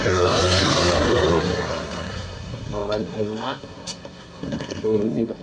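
Indistinct voices of people talking, loudest in the first second and a half and again in the second half.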